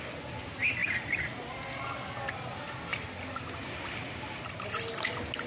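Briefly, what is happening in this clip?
Hands groping and stirring in shallow muddy water, with small splashes and trickling at irregular intervals.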